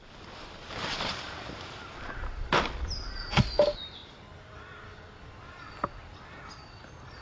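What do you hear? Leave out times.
Wild birds calling in the bush, a series of short, high, falling chirps repeated through most of the stretch.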